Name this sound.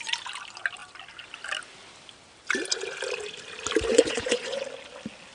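pouring liquid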